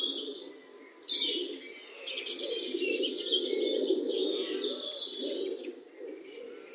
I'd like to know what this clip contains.
Soundscapes > Nature
An edited recording at RSPB Campfield Marsh using RX11.